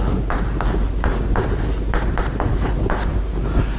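Chalk writing on a blackboard: an irregular run of short, sharp taps and brief scrapes as the chalk strikes and strokes across the board.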